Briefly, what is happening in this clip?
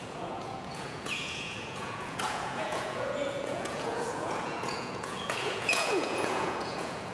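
Badminton rackets striking a shuttlecock during doubles rallies, sharp cracks at irregular intervals echoing in a large hall, with short high squeaks of shoes on the court mat in the later part.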